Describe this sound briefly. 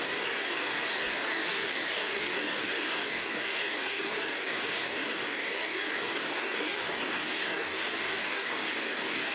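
Florida East Coast Railway freight cars rolling past at close range: a steady clatter of steel wheels on the rails.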